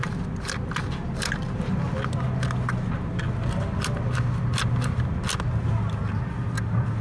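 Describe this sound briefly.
Lever handles of a swing glass door lock set being pressed and released by hand, its latch mechanism giving a string of irregular sharp clicks and clacks.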